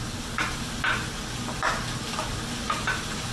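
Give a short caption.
A serving spoon knocking and scraping against a ceramic bowl, about ten sharp, irregular taps as food is knocked out of it into a frying pan. A faint steady sizzle of the pan frying runs beneath.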